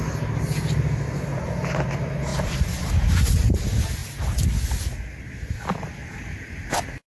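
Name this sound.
handling noise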